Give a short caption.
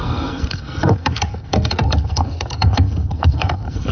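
A ratchet wrench clicking in repeated short strokes, mixed with knocks and rattles of metal and plastic parts, as the clutch pedal assembly is bolted back together.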